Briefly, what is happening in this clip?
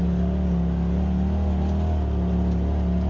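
Polaris RZR side-by-side engine running at low speed while crawling a rocky trail.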